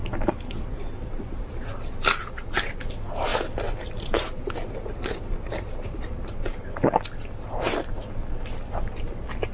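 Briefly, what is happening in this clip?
Close-miked eating: a person biting into and chewing soft braised meat, with irregular wet smacks and sharp clicks from the mouth, over a steady low hum.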